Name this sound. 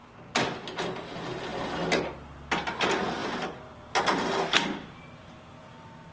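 impact driver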